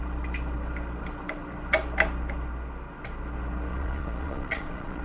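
Bolts being tightened into the carbon-fibre landing-gear mounts of an RC helicopter frame: scattered small clicks and ticks of the tool and metal hardware, with two louder clicks about two seconds in.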